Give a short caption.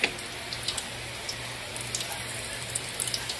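Breaded chicken frying in oil in an electric deep fryer at about 325°F.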